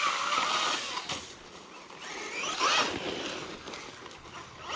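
Bezgar HM124 RC car's brushless motor, on a 3S lipo, whining in throttle bursts with a hiss of tires and water spray. It whines hard at the start, rises steeply in pitch about three seconds in as it speeds up, and comes on again right at the end.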